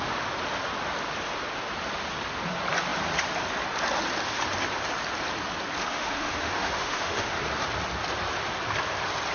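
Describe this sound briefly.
Steady splashing and churning of pool water from a swimmer's freestyle arm strokes and flutter kick.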